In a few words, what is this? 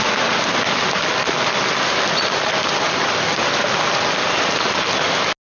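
rain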